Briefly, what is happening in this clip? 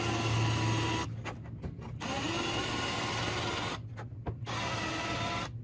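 Cordless drill with an oversized bit reaming out drilled holes in an aircraft door frame, run slowly to set the depth. Its motor whines steadily in four runs, with three brief stops between them.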